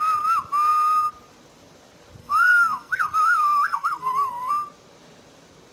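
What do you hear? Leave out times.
A person whistling in four short phrases, the first two as gliding notes and the last two as quick warbling trills.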